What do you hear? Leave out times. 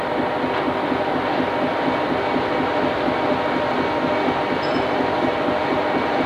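Steady, loud drone of a fishing trawler's machinery heard on the working deck, with several steady humming tones running through it.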